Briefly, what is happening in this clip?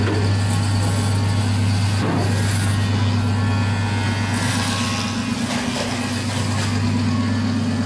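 Electric hair clippers running with a steady low buzz, broken by a few sharp clicks.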